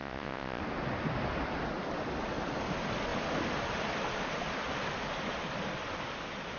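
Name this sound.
creek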